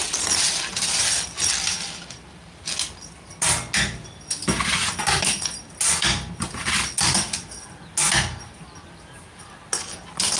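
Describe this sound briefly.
A feather cat-teaser toy on a cord dragged and flicked across a wooden floor: two long stretches of swishing, scraping rustle, with a run of sharp, metallic-sounding clicks and jingles between them.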